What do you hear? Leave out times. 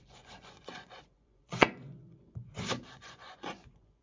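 Kitchen knife slicing banana blossom.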